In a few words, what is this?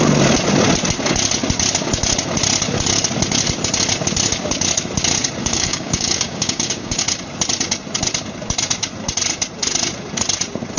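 aircraft engine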